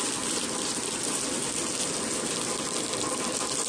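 Shallots and sliced onion sizzling in hot sesame oil in a stainless steel kadai as they are stirred with a wooden spatula, a steady hiss with faint crackles.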